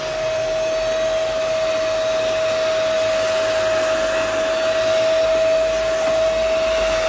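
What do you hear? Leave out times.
Deerma DX900 corded handheld vacuum cleaner switched on, its motor quickly winding up to a steady high whine over a rush of air as it sucks leaf bits and dust off a tabletop.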